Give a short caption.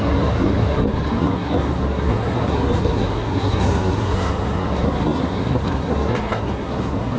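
Passenger train running through floodwater, a steady rumble of the carriages mixed with the rush of water washing along their sides.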